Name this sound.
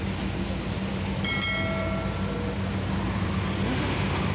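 engine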